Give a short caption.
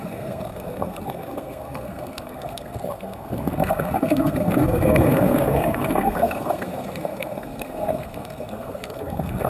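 Scuba diver breathing through a regulator underwater.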